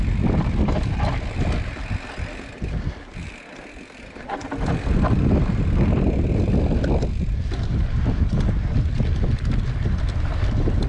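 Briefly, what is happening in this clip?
Wind buffeting the microphone as a cross-country mountain bike is ridden along a trail, with scattered clicks and rattles from the bike.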